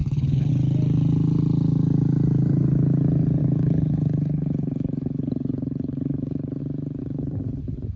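A motor vehicle engine running steadily at one constant pitch, loud at first, easing over the last few seconds and dropping off about eight seconds in.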